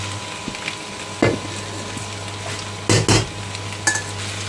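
Stainless-steel colander knocking against the frying pan and bowl as seafood is tipped back into the pan: one sharp knock, then two close together about two seconds later, with a light tick near the end. A low steady hum runs underneath.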